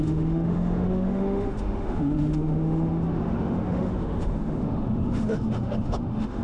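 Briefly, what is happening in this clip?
Audi S1's turbocharged 2.0-litre four-cylinder engine under hard acceleration, heard from inside the cabin.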